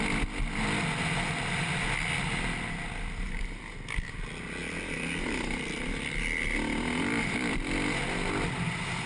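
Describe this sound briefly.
Motocross bike engine under race throttle, revving up and dropping back again and again as the rider accelerates and rolls off.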